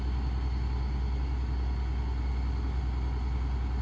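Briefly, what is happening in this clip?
Roll-off garbage truck's diesel engine running steadily.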